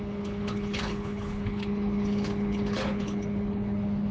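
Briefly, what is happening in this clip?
Rollback tow truck's engine idling steadily.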